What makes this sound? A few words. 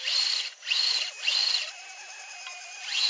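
RC car motor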